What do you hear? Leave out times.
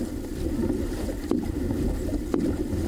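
Water rushing along the hull of a six-person outrigger canoe (OC-6) as the crew paddles.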